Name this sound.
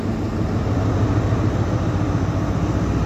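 diesel train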